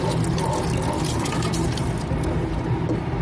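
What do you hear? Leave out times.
Cooked mutton pieces and their stock being tipped from a vessel into a pot of curry: wet pouring and splashing with scattered clicks.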